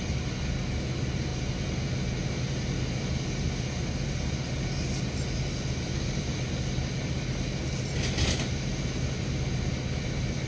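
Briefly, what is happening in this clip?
A 1996 bucket truck's engine running steadily, as it does while driving the boom hydraulics.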